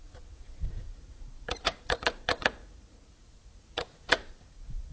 Sound effects > Other mechanisms, engines, machines
Vaccuum buttons and switches
rotary switch from my vaccuum
rotary, switch, vaccuum